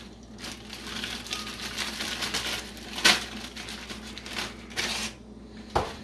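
Plastic freezer bag crinkling and rustling as frozen diced green peppers are shaken out of it, with a few sharp knocks, the loudest about three seconds in.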